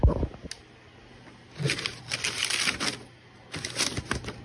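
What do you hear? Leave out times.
A cardboard shipping box being opened and handled: irregular bouts of tearing, scraping and rustling of cardboard and paper, with a few sharp knocks as the box is moved.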